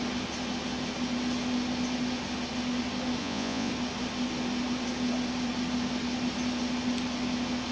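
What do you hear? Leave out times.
Steady mechanical hum inside a stationary diesel railcar: the idling engine and on-board equipment droning evenly, with one constant low hum.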